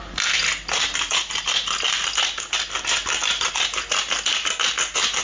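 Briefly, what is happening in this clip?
A spice jar of dried garlic-and-tomato seasoning shaken out over the chicken.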